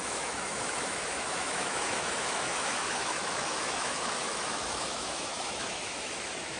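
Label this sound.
water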